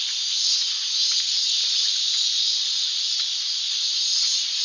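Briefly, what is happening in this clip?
Summer cicadas in chorus: a dense, steady, high-pitched buzzing hiss with a pulsing shimmer on top.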